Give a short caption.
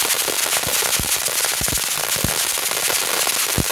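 Trick Owl fountain firework spraying.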